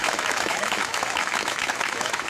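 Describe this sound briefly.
Crowd applauding.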